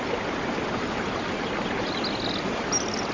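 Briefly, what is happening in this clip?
Steady outdoor hiss of open countryside.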